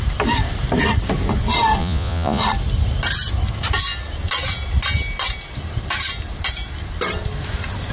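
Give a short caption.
Chopped red onion sizzling in hot oil in a pot, with irregular knocks and scrapes of a chef's knife and metal bench scraper on a plastic cutting board.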